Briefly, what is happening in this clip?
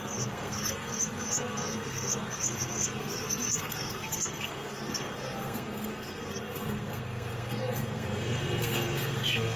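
Canary nestlings begging as the parent feeds them.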